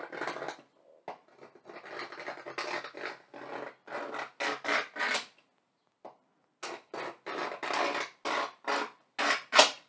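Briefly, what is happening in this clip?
A pointed tool scratching and carving lines into the surface of a blackboard, in quick runs of short strokes with brief pauses between runs.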